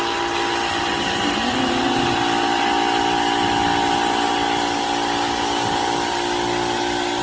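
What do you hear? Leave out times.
Portable electric air compressor running steadily, a constant hum made of several steady tones, with the even hiss of a paint spray gun.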